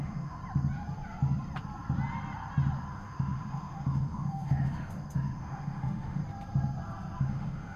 Tengatangi, Atiu Island, Cookinseln - Evening in the village.
People singing and drumming somewhere in the village. Recorded with a Sound Devices 702 field recorder and a modified Crown - SASS setup incorporating two Sennheiser mkh 20 microphones.
Kūki Āirani